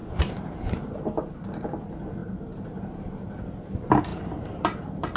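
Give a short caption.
Light, irregular clicks and taps of plastic and wiring being handled inside an opened drone remote controller.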